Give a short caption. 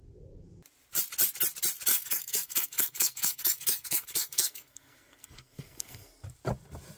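Hand scrubbing and wiping of surfaces.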